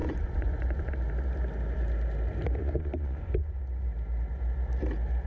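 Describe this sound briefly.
Underwater audio from a camera towed behind a boat: a steady low rumble of the towing boat's motor and water rushing past the housing, with scattered short clicks and knocks.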